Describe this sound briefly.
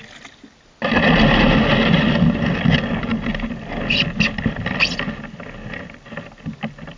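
Kayak on the river.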